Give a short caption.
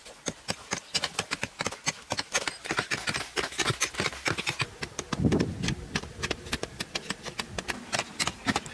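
A pointed digging stick chopping into hard, dry clay soil.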